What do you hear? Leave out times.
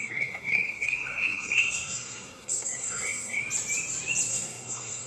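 Birds singing in forest.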